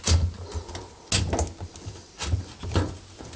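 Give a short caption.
Rubber door seal of a front-loading washing machine being handled and pushed in by hand, with rubbing and a handful of irregular knocks against the machine's door opening.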